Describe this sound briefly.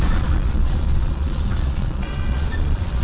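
Steady noise of road traffic on a wide city avenue as an Alstom Citadis 302 tram approaches the stop.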